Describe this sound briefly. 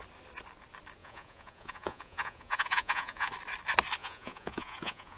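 Plastic water filter being screwed onto the spout of a filled squeeze filter bag.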